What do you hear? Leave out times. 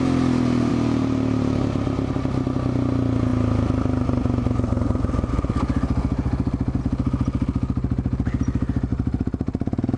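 Yamaha Raptor 700 quad's single-cylinder four-stroke engine running under way.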